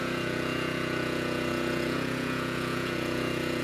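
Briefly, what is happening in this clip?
Small engine of a homemade CAD Digger 728 mini backhoe running steadily.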